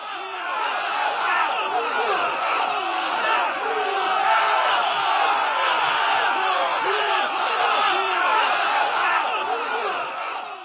Angry Crowd - Fight
crowd, fighting, Angry